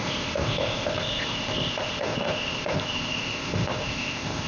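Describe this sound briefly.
Japanese green woodpecker pecking into a hole in tree bark.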